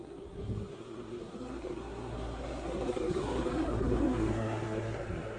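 A motor vehicle passing: engine rumble and road noise swell to a peak about three and a half seconds in, then fade.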